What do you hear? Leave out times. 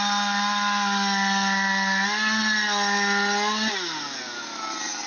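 Two-stroke chainsaw running at high revs as it carves into a log.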